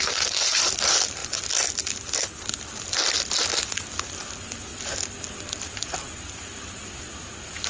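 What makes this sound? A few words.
leaves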